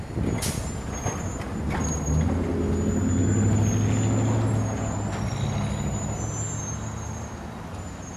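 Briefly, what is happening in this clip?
A hi-rail rail inspection truck's diesel engine running as it moves along the track.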